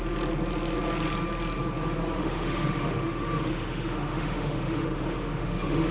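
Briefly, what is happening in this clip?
Full-size helicopter flying overhead, a steady drone of rotor and engine; the speaker takes it for a police helicopter.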